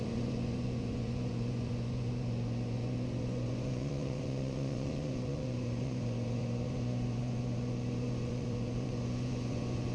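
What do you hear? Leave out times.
A single-engine Piper's piston engine and propeller droning steadily, heard inside the cockpit.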